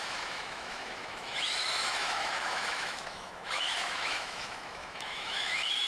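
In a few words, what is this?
RC car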